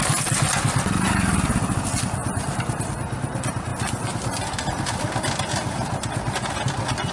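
Motorcycle engine passing close and riding away, loudest a second or two in and then growing steadily quieter as it goes off. A few sharp clicks are heard near the start.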